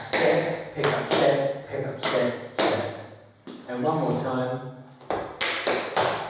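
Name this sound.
tap shoes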